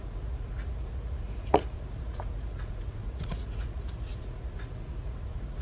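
A clock ticking faintly about once a second over a steady low hum. A single sharp click comes about one and a half seconds in, and light rustling and clicking follow a little later as a small cardboard perfume sample card is handled and turned over.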